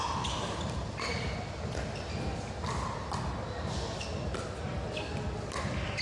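Pickleball rally: sharp pops of paddles hitting the plastic ball about once every second or so, with short high squeaks of shoes on the court in between, over a steady low crowd-and-hall background.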